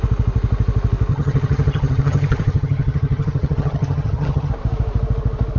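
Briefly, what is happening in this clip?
Motorcycle engine running steadily with an even, rapid pulsing beat as the bike rolls along a dirt trail.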